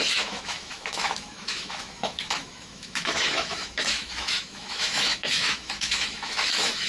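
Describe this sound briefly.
Spatula scraping and stirring krupuk (crackers) in a frying pan over a wood fire.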